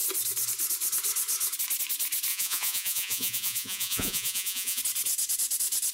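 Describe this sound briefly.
A brass gas-lamp part rubbed and sanded by hand.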